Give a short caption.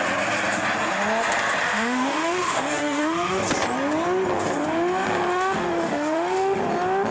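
Drift car engine revving up and down again and again as the throttle is worked through a drift, over tyre squeal and a steady rush of noise.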